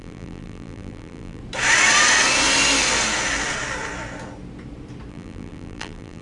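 A motorized pasta machine running for about three seconds as the black polymer clay goes through its rollers on a thin setting: it starts abruptly, then fades as it winds down. A light click follows near the end.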